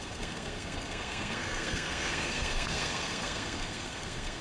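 Small waves washing against the boulders of a rock jetty, a steady hiss of moving water with a few low bumps near the middle.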